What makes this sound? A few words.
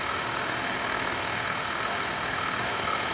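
drill press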